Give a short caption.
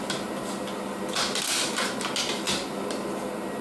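Plastic CD case being handled and snapped open.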